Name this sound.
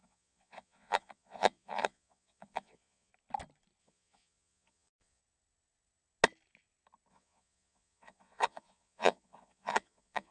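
rifle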